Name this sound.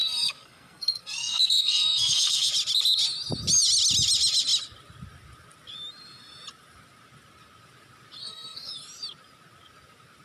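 kite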